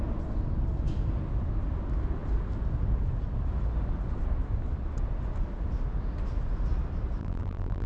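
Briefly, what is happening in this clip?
Urban street ambience: a steady low rumble of traffic, with the faint hum of a passing engine now and then.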